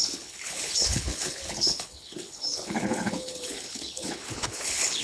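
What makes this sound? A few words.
sheep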